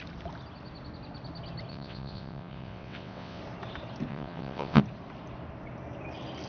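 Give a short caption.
Boat ambience: a steady low hum under short trilling bird calls that come and go, with a few sharp knocks.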